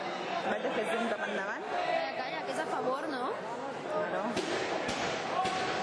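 Spectators chattering and calling out over one another in a large sports hall, with a couple of sharp knocks about four and a half seconds in.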